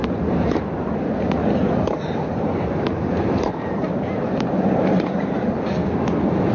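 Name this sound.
tennis ball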